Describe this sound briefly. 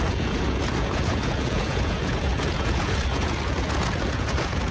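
Wind rushing over the microphone and the Bajaj Pulsar RS200's single-cylinder engine running at highway speed.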